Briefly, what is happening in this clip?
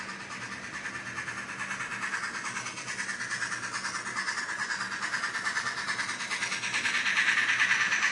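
Model 2-6-6-0 Mallet steam locomotive's Tsunami sound decoder playing rhythmic steam chuffing through its small speaker, mixed with the running noise of the model train's wheels on the track. It grows louder as the locomotive and its hopper cars pass close by.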